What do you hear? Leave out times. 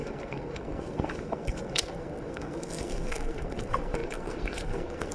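Close-miked chewing of a toasted sandwich, with small crunches.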